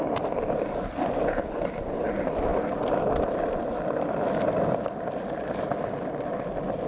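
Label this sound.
skateboard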